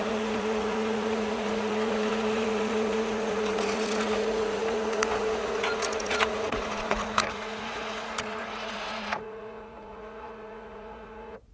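A machine's steady hum with a low, even tone, broken by scattered sharp clicks in the middle. The hum drops away about nine and a half seconds in and cuts out almost entirely shortly before the end.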